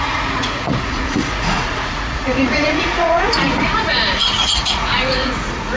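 Two light knocks about half a second in as a small clay pottery vase is set down on a wooden shelf, then light glass clinks as old glass bottles on the shelf are handled and one is picked up.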